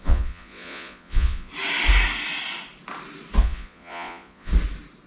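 A person rolling up and down on her spine on a yoga mat: a series of dull, irregular thuds as her back and feet meet the mat, with audible breaths in between.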